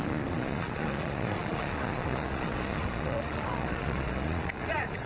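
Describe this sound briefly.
Steady road traffic noise, a continuous rumble of passing vehicles.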